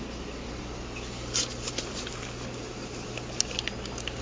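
Plastic fish bags and packing film crinkling and rustling as a hand reaches into a shipping box to pull a bag out, in short bursts about one and a half seconds in and again near the end. Under it, a steady low electrical hum.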